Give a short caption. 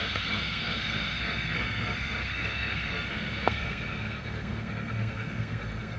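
G-scale model steam locomotive running on garden-railway track: a steady steam hiss with a soft, quick chuffing beat over a low rumble of wheels on rails, growing fainter as the engine moves away.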